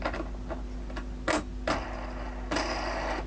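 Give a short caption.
Scattered clicks, knocks and short scrapes as the router table's fence is handled and fitted back onto the table top, over a faint steady hum.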